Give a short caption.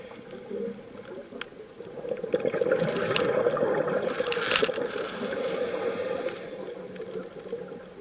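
Scuba diver breathing through a regulator, heard underwater through a camera housing.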